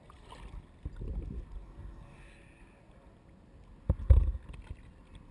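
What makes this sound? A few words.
water splashing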